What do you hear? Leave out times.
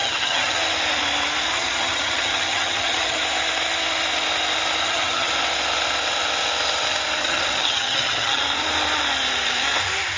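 Saker 4-inch mini cordless electric chainsaw running and cutting through a soft basswood stump: a steady, loud motor-and-chain whine.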